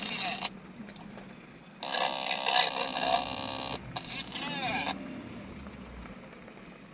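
Thin, narrow-sounding voice transmissions over a two-way radio between convoy crews, switching on and off abruptly: one ends just under half a second in, another runs from about one and a half to four and a half seconds in. Under them is the low, steady running of the Suzuki Jimny's engine, heard inside the cabin.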